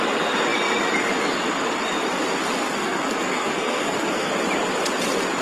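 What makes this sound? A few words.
ambient noise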